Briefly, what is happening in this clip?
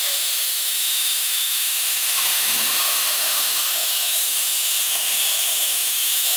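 Angle grinder with an abrasive disc running steadily against carved wood, smoothing the surface of a wooden vase, with a continuous high hiss of grit on wood.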